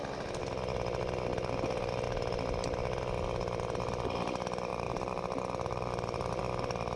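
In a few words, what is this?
chainsaw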